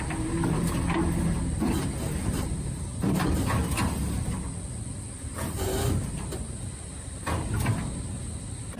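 Tow truck's engine running steadily while the timber cabin's skids creak, scrape and knock irregularly as they slide onto the truck's steel tilt-tray deck.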